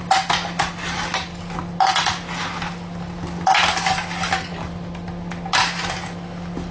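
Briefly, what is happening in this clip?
Two metal spoons scraping and clinking against a metal roasting tray as oiled potato chunks are tossed and mixed.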